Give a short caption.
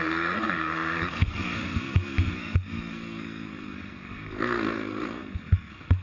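Honda CRF250 four-stroke single-cylinder motocross bike ridden hard on a dirt track, its engine revving up and dropping back again and again as it runs through the gears, with frequent sharp knocks as it goes over the bumps.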